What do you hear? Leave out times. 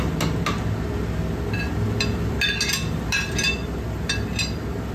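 Steel spatula stirring crumbled paneer into masala in a stainless steel kadai.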